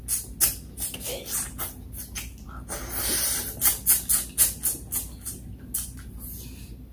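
Close-miked mouth sounds of a person eating fufu and meat by hand: a string of sharp wet smacks and chewing clicks, with one longer drawn-out mouth noise about three seconds in.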